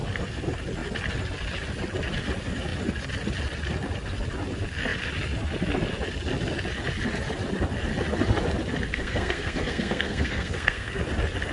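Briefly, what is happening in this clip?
Wind buffeting the microphone and a low rumble of bicycle tyres on a rural dirt road during a ride, with a steady high buzz behind it that grows louder at times.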